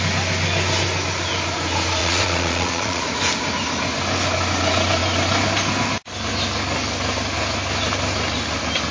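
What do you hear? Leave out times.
Sonalika tractor's diesel engine running steadily while it pulls a loaded tipping trolley.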